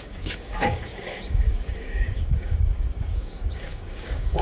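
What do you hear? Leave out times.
Light knocks and scrapes of powder-coated steel hammock-stand tubes being slid together into a joint, a few separate clicks over a low rumble.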